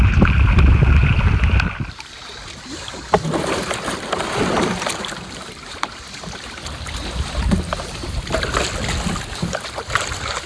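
Strong wind buffeting the microphone for about two seconds, then, after a sudden drop, softer wind with scattered splashes and knocks from a kayak paddle being worked.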